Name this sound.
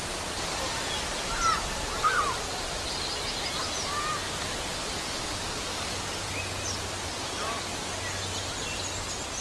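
bird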